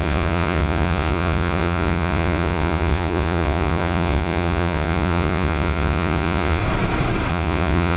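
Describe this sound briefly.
Steady cabin noise of a Boeing 747-400 taxiing: the jet engines at low taxi thrust with a deep even rumble, heard from inside the cabin.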